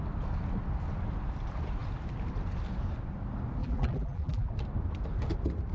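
Steady low rumble and hiss of wind and water around a small boat on rough water. From about three and a half seconds in, a run of sharp knocks and taps on the boat, coming faster toward the end.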